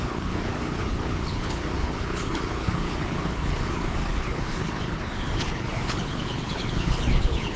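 Outdoor ambience: a steady low rumble with birds calling over it, a few short chirps and then a run of quick falling whistles near the end.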